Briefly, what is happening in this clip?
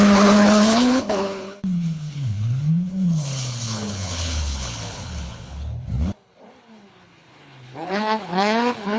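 Rally cars on tarmac stages, engines revving hard and changing gear as they pass, in a run of short clips cut together; the first is a Mk2 Ford Escort. The pitch climbs and drops again and again.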